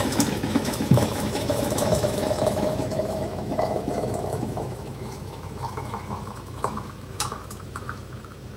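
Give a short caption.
Hot water poured from a stainless-steel electric kettle into a thin porcelain lusterware teapot.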